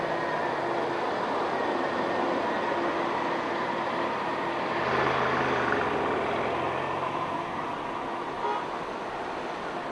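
Cars moving slowly through a parking lot: a steady hum of engines and tyres that swells as a vehicle passes about halfway through, with a short knock near the end.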